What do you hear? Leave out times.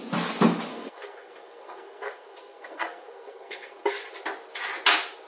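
Irregular knocks and clicks from a front-loading washing machine as laundry is pushed into the drum and the door is shut.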